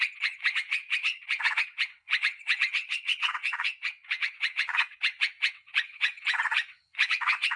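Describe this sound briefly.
Yellow-vented bulbul (trucukan) calling: a fast run of bubbly chattering notes that breaks off briefly a few times. It is a lure recording meant to draw wild bulbuls in.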